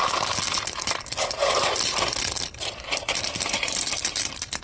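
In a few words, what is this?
gravel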